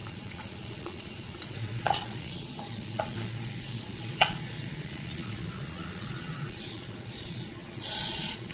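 Urad dal frying in shallow oil in a nonstick pan, a faint sizzle with a few sharp clicks. Near the end, a brief burst of hiss as mustard seeds are tipped into the hot oil.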